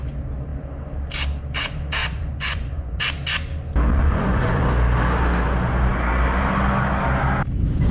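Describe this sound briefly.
A hammer striking a screwdriver several times to free the seized sprocket at the tip of a chainsaw bar. Later a two-stroke chainsaw runs and is revved up and down several times.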